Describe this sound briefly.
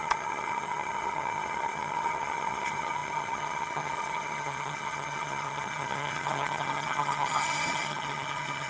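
Underwater sound of a scuba diver breathing through a regulator.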